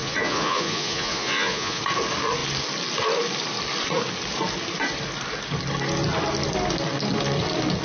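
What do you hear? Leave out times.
Food frying in olive oil in a pan: a steady sizzle.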